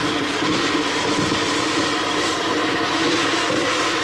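Scrapyard ambience: a machine running steadily under scattered clanks and knocks of metal.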